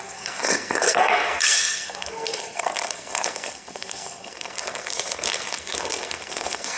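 Plastic bag crinkling and rustling as cayenne pepper is poured from it into a glass jar, with many short, sharp clicks and taps.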